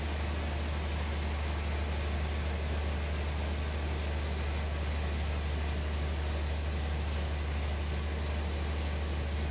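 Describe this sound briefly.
Large band sawmill running with a steady, loud low hum and a hiss over it, the blade spinning free before it enters the log.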